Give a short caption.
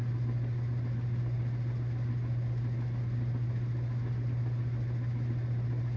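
KitchenAid washing machine running with a steady low motor hum that holds unchanged, with no rhythm or pauses.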